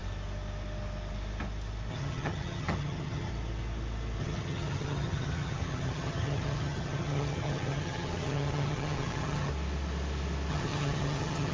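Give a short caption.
Dump truck's diesel engine idling.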